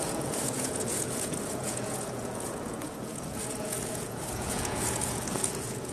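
Indistinct background of a large indoor hall: faint, distant voices with no clear words, under a light, frequent crackling rustle.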